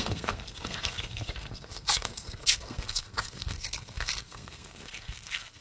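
A sheet of paper being torn by hand in a series of short, uneven rips, the sharpest about one and a half and two and a half seconds in.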